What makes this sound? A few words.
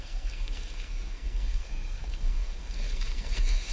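fish splash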